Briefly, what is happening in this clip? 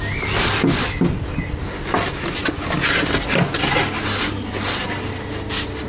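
Hands handling a plastic motor-oil jug and its screw cap.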